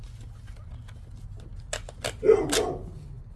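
A dog barks briefly, loudly, about two seconds in. Just before it come a few sharp clicks from scratch-off tickets being handled on a wooden table.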